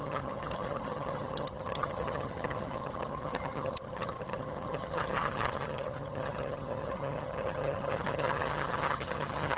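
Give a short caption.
Riding noise picked up by a camera mounted on a moving bike: a continuous rumble with frequent rattling clicks and knocks, over a steady hum that barely changes pitch.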